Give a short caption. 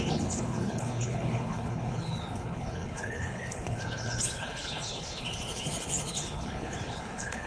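Several wild birds calling in the background: short whistled notes that slide in pitch and quick chirping trills, scattered throughout.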